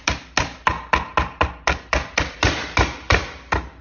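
Meat tenderizer mallet pounding M&Ms in a zip-top plastic bag on a plastic cutting board, a steady run of sharp blows at about four a second, crushing the candy shells.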